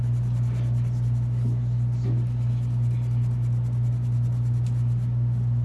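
Red wax crayon rubbing on paper in quick back-and-forth strokes as a segment is coloured in, over a steady low electrical-sounding hum that is the loudest thing heard.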